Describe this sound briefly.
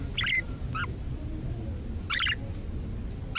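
Budgerigars giving short, high chirps, about a dozen spaced unevenly.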